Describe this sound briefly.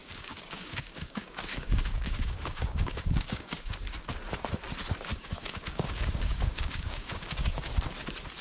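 Horses walking, their hooves clip-clopping on a grassy trail, heard from the saddle.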